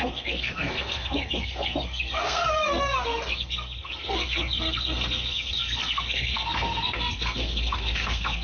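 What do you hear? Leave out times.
Backyard chickens clucking as they peck at scattered wheat.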